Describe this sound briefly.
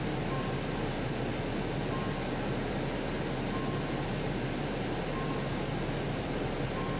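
Steady low hum inside an Isuzu Erga city bus standing still in traffic.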